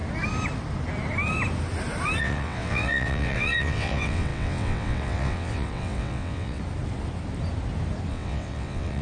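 Birds calling: a quick series of short, arched calls, about eight or nine over the first four seconds, the loudest around three seconds in, then only a low steady background rumble.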